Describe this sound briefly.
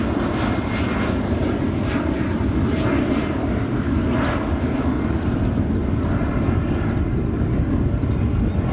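Airbus A320-214's two CFM56-5B turbofan engines at takeoff thrust as the jet lifts off and climbs away.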